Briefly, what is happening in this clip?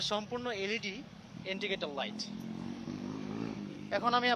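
A person talking in short phrases over the steady low hum of a Yamaha Fazer Fi V2's single-cylinder engine idling.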